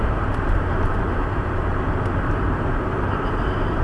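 A car on the move: steady low rumble of engine and road noise.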